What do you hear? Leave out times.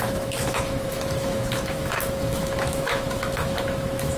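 Scattered light clicks and taps of gloved fingers handling a laptop's plastic memory-compartment cover and its screw, irregularly spaced, over a faint steady hum.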